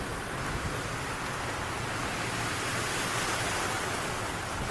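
Steady rushing hiss of a heavy downpour and flowing floodwater, even in level throughout.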